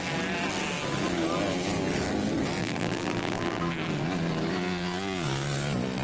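Motocross dirt bike engines revving hard as riders race past, pitch rising and falling; one engine drops in pitch about five seconds in and then climbs again. A voice, likely a loudspeaker commentator, talks over the engines.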